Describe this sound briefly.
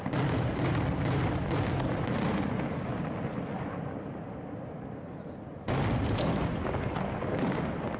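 Aerial fireworks display: shells bursting in rapid volleys of sharp bangs, each volley trailing off into a rumble.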